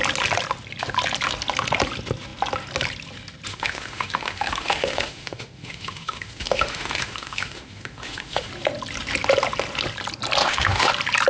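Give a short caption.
Hands sloshing and swishing through a watery sand-and-cement slurry in a stainless-steel basin, with irregular splashes and trickling water.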